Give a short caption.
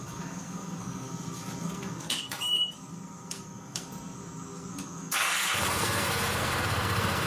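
Piaggio MP3 500 HPE single-cylinder scooter engine, freshly rebuilt with a new crankshaft, being started: a fainter steady hum with a few clicks.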